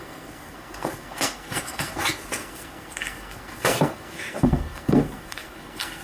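An advent calendar box being handled and opened, giving a string of irregular clicks and knocks, the loudest about four and a half seconds in.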